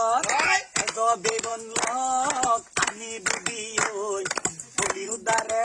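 A man singing, with notes held and bent, over sharp rhythmic taps about three a second.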